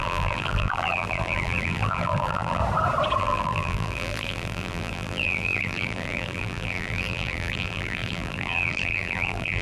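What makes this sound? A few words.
wild turkey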